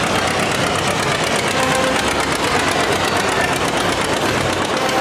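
A line of antique John Deere two-cylinder tractors driving past, their engines running with a fast popping exhaust.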